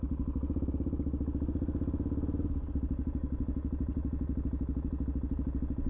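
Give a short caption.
2016 Suzuki DRZ400SM's single-cylinder four-stroke engine running at low revs while the bike rolls slowly, its firing pulses an even, rapid beat.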